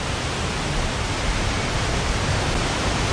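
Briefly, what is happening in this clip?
Steady wind noise, gusts buffeting the microphone in a strong lakeside wind.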